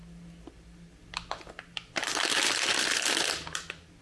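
Plastic packaging crinkling and rustling as it is handled: a few light clicks about one and a half seconds in, then a dense burst of crinkling for about two seconds.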